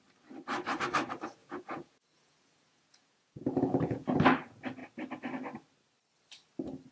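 Metal dough scraper cutting down through soft bread dough and scraping on a wooden board, in four short bursts of quick scraping strokes with pauses between.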